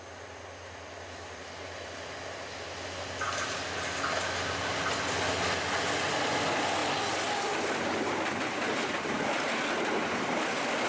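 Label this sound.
train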